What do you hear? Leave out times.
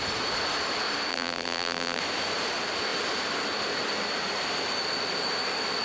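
An EP09 electric locomotive-hauled passenger train passing at close range, its coaches rolling by with a steady high-pitched squeal from the running gear over the rolling noise.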